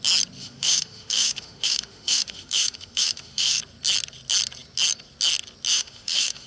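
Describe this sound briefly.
Hand ratchet wrench turning a bolt in a radiator's drain-plug hole.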